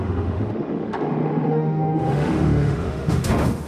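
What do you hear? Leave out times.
Car engine running hard at speed, with tyres squealing as the car swerves through traffic.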